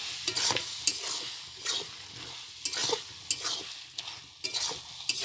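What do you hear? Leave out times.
Metal spatula scraping and clinking against a steel kadhai as chopped goat offal is stirred while it fries with a sizzle.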